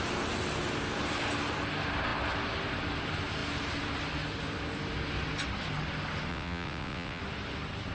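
Steady roar of a stormy sea and strong wind, heavy waves breaking against a rock breakwater, with a single short click about five and a half seconds in.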